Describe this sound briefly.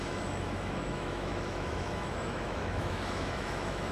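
Heavy construction machinery running: a steady, continuous diesel engine drone from the building site's excavators and ground-drilling rig.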